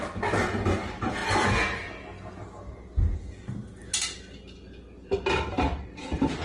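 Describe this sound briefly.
A glass pot lid with a metal rim being fetched from a drawer and set on a large cooking pot: a handful of separate clanks and knocks of metal and glass, with a drawer sliding.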